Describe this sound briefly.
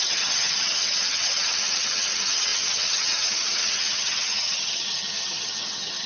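CNC plasma cutting table: a low machine hum with a faint steady whine.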